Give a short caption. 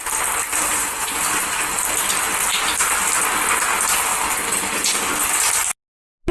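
Shower running, its water spraying down over a hand and wet birds into the tub below as a steady hiss and patter.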